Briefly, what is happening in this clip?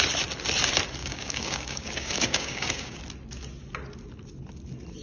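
Plastic courier mailer bag being cut and torn open with a pocket knife.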